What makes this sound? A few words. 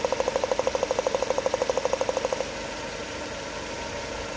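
car engine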